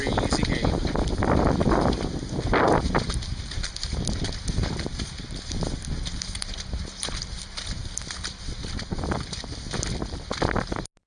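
Wind buffeting the microphone, with indistinct voices mixed in; the sound cuts off suddenly near the end.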